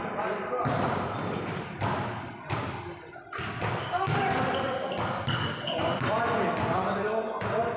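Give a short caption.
Basketballs bouncing on a hard court floor.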